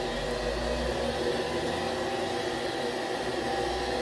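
Draft inducer motors of two twinned gas furnaces running with a steady hum. They are purging the flue at the start of a heating cycle, before the burners light.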